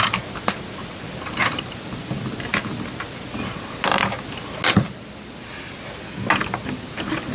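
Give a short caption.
Irregular clicks and light knocks of plastic Lego pieces being handled and fitted on a Lego Batcave set.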